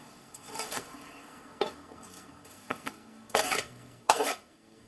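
A utensil scraping and tapping along a plastic cutting board, pushing chopped cilantro and onion off it into a glass bowl of salsa: a series of short scrapes and knocks about a second apart, the loudest two about three and a half and four seconds in.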